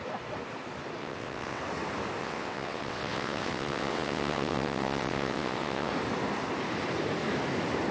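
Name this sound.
ocean waves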